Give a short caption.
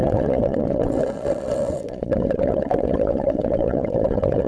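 Underwater sound through a camera's housing.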